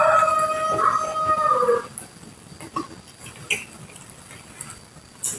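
A rooster crowing once: a single held call about two and a half seconds long that drops in pitch at the end. A couple of short clicks of eating follow later on.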